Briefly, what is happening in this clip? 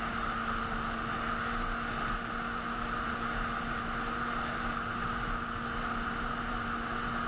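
Jet ski engine running at speed with a steady note over the rush of water and wind.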